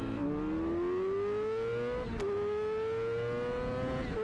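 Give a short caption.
Motorcycle riding with wind rushing over the helmet-mounted microphone and the engine running underneath.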